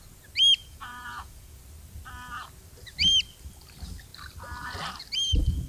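Birds calling over the river: geese honking in short calls, and another bird giving three short high-pitched calls about two and a half seconds apart. Low thumping on the microphone comes in near the end.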